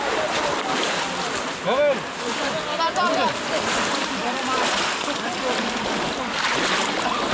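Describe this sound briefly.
Several voices calling and chattering over a steady wash of splashing from people wading in shallow muddy water.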